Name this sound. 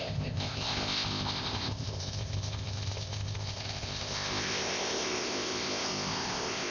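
race car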